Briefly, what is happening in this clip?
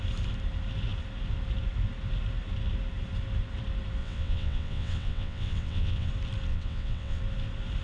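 Outrigger boat's engine running steadily underway, a constant low drone with a steady hum, and wind buffeting the microphone.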